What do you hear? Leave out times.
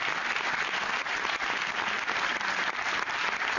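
A concert audience applauding: dense, steady clapping that holds at one level throughout.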